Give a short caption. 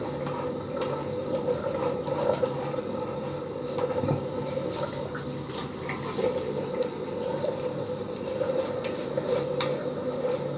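A three-bladed cartridge razor rasping in short, irregular strokes through a month's growth of hair on a gel-lathered scalp, over a steady rushing hiss.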